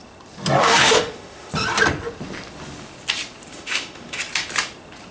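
Arm paper cutter's blade brought down, shearing through a strip of Bristol board in one loud scraping cut about half a second in. Several shorter, softer scrapes and taps follow.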